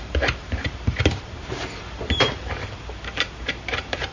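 Palette knife spreading and smoothing wet acrylic pouring paint over a canvas: faint, irregular small clicks and scrapes.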